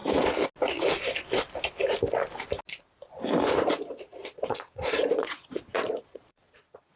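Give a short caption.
Close-up crunching and chewing of a mouthful of Jolly Pong, a sweet puffed wheat cereal, soaked in milk, in repeated bursts.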